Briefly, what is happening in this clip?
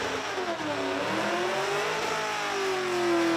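Supercharged, fuel-injected LS1 V8 of a Holden Commodore revving hard during a burnout.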